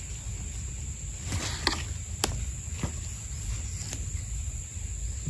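Soft handling sounds of small peppers being picked off the plant: a few light clicks and leaf rustles over a low steady rumble.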